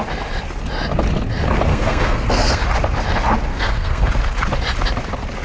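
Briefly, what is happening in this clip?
Mountain bike riding a rough woodland trail: wind rumbles on the microphone, with many quick clicks, knocks and rattles from the bike going over the ground.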